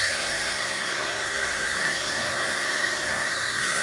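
Corded electric dog-grooming clippers running with a steady buzzing hum as they are passed through a goldendoodle's coat.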